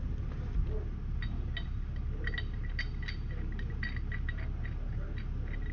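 Light metallic clinks, irregular and at times several a second, each ringing briefly at the same few pitches, over a low steady rumble.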